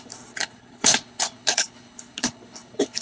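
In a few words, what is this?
card pack wrapper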